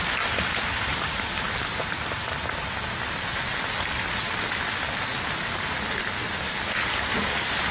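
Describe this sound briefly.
Outdoor ambience.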